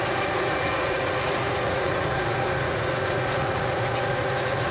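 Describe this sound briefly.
Rhaetian Railway Xrotmt 95403 rotary snow blower working at full load, its rotor and machinery running with a steady whine over a constant rush of thrown snow.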